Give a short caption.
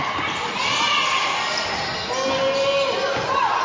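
Basketball game in a large gymnasium: a basketball bouncing on the hardwood floor among players' and spectators' voices, all echoing in the hall.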